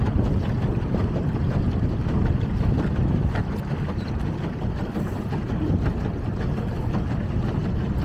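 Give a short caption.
Steady low rumble of wind buffeting the microphone, mixed with water churning and lapping around a pedal boat.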